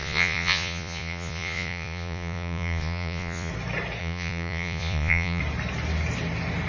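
Water running from a tap into a bathroom sink, with a low steady hum beneath it and a few light clicks.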